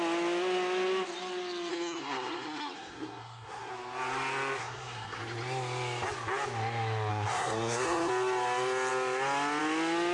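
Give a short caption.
Lancia Stratos HF rally cars' Ferrari-derived 2.4-litre V6 engines revving hard through the gears, the pitch climbing and dropping again and again as they accelerate and lift off. The sound breaks off abruptly a few times.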